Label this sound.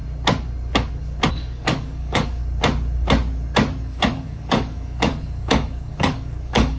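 kicks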